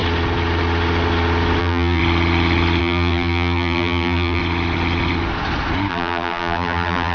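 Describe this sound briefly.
Audi RS3 8V's turbocharged five-cylinder engine heard through its RS exhaust, close to the tailpipes, while driving.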